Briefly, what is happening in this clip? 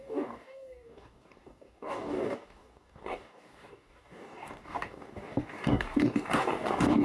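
Zippers of a Red Rock Rover sling pack being pulled open with short rasping strokes.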